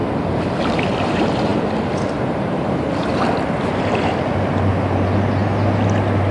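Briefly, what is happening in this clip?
Floodwater of the North Saskatchewan River running over a submerged riverside path, a steady rush of moving water.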